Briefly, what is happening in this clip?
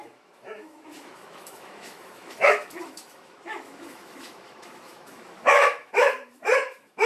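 A dog barking in short, loud barks.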